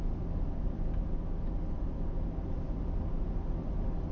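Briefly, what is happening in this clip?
Steady low rumble of a car driving at road speed, heard from inside the cabin: engine drone and tyre noise.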